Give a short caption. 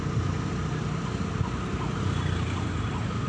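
Steady engine, road and wind noise from a scooter ride through traffic.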